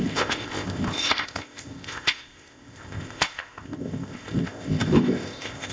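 Indistinct low voices, with three sharp knocks about a second apart from masons' tools striking stone.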